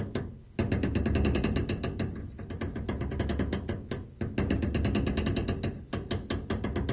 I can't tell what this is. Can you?
Metal Ripple - Gearlike
Rippling sound from a metal vent that has rhythm of gear movement